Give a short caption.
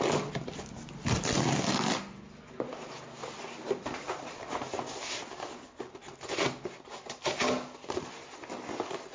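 A small cardboard box being opened by hand: its flaps scraping and rustling, with a few louder rasps.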